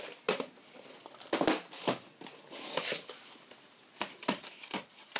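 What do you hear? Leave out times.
VHS cassettes and their sleeves being handled: irregular plastic clicks, knocks and rustling as tapes are picked up, turned over and set down on a wooden floor.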